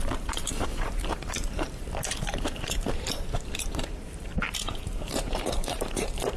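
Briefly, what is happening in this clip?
Close-miked biting and chewing of whole marinated prawns in their shells: a dense stream of crunching and crackling clicks.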